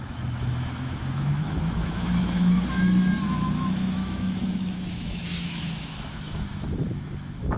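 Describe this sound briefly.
1992 Sea Ray Ski Ray speedboat engine running at speed as the boat passes close by.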